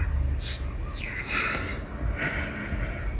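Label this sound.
breathing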